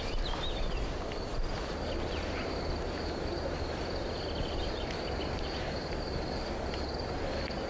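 Crickets chirping, one unbroken high-pitched trill, with a few faint bird chirps in the first second or so and a low rumble of wind.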